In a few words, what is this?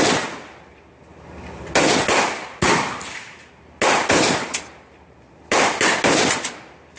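shotgun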